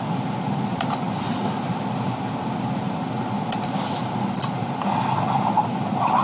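A few faint, sharp computer mouse clicks over a low steady electrical hum, with a soft scratchy rubbing near the end.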